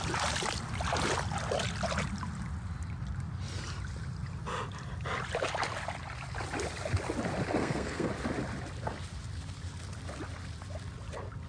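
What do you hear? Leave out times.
Water splashing and sloshing in irregular bursts.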